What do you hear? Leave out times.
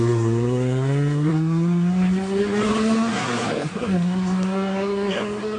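Honda Civic Type R rally car's four-cylinder engine driven hard through the gears. The pitch climbs steeply in each gear and falls at every upshift, over and over.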